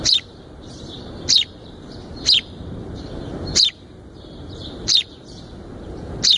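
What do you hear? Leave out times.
Fledgling house sparrow chirping repeatedly.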